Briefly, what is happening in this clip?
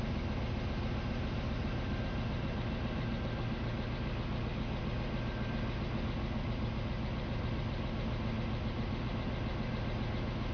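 Diesel-electric freight locomotive's engine running steadily, heard close up from the outside of the moving locomotive.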